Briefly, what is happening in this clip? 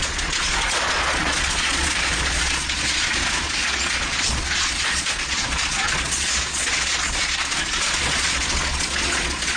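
Industrial twin-shaft shredder, its interlocking hooked cutter discs crushing and tearing through parts in a dense, irregular run of cracks, snaps and metallic clatter.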